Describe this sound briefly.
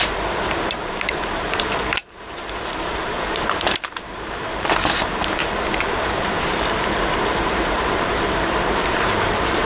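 Steady hiss of room noise picked up by a camera's built-in microphone, with scattered sharp clicks and taps from the camera being handled.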